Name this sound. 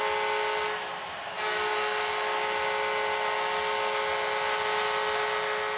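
arena horn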